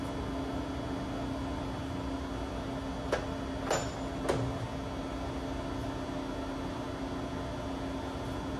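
Three sharp metal clicks within about a second, the middle one loudest with a brief ring, as the apron handwheel and levers of a Willis SK2640 engine lathe are worked by hand. A steady machine hum runs underneath.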